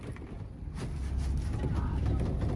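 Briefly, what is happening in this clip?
Wind buffeting the microphone over sea noise on the deck of a sailing catamaran.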